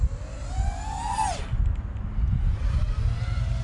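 A 5-inch FPV quadcopter on DAL F5 Fold 5.1-inch folding props flying, its motors and props whining over a low rumble. The pitch climbs for about two seconds, drops sharply, then holds steady. The props sound just like normal, non-folding props.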